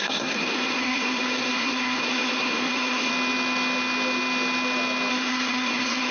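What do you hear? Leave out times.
Steady electrical hum made of several fixed tones.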